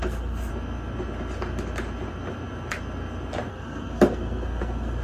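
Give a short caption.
Irregular light plastic clicks and clacks from a cat batting a ball around a circular plastic track toy.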